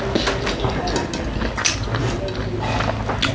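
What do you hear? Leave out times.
Close-up eating sounds of rice and curry eaten by hand: wet chewing and lip smacks, with scattered sharp clicks.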